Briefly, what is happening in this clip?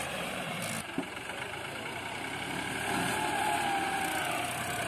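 Diesel tractor engines running steadily under load, as a Force Sanman 6000 tractor tows a stuck tractor out of deep paddy-field mud.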